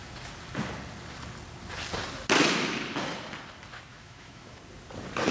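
Baseballs thrown at a crouching catcher striking his gear: two loud, sharp smacks about three seconds apart, each echoing briefly in a large room, with a few fainter knocks before them.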